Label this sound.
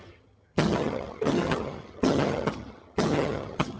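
firework cake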